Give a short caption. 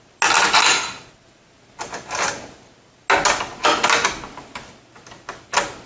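Small metal heatsink mounting pieces clinking and clicking against the metal mounting bracket as they are set in place and turned by hand.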